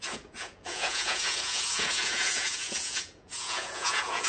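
Can of compressed air blowing dust out of a wire recorder's open drive mechanism: a few short puffs, then a long continuous hiss. The hiss breaks off briefly about three seconds in and starts again.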